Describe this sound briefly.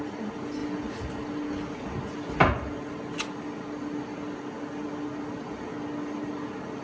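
Steady hum of equipment in a small monitoring room, with a low tone that pulses slightly. A handful of short clicks and knocks sound through it.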